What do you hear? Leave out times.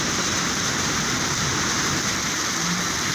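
Heavy rain pouring down, a steady loud hiss.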